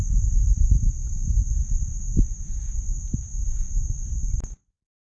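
Insects trilling in one steady, unbroken high-pitched note over a low rumble, with a couple of soft thumps; everything cuts off suddenly near the end.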